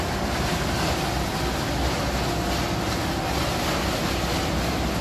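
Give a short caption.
Steady rumbling noise of waste-processing machinery running: the conveyor belt carrying shredded waste and the crusher it feeds, with a faint steady hum.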